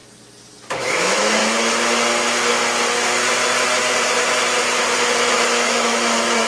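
Blender motor switched on, quickly rising in pitch to a steady speed and running loudly as it purées parsley, oil, vinegar and water into a sauce, then switched off near the end.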